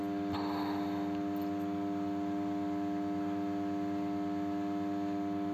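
A steady, unchanging hum with several overtones, with a brief faint rustle about half a second in.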